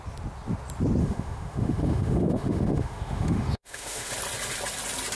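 Low, irregular rumbling and buffeting with a few louder swells, then, after a sudden cut, the steady even rush of a small river's water flowing in its brick-walled channel.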